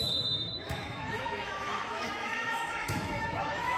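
A referee's whistle blows for just under a second to signal the serve. Then a volleyball is struck sharply about a second in and again about three seconds in. Crowd chatter runs throughout, and the gym echoes.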